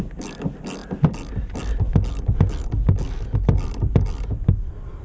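Ratchet wrench clicking in repeated short strokes, about three clicks a second, as it loosens the upper mounting nut of a rear shock absorber on a 2006 Toyota Sienna.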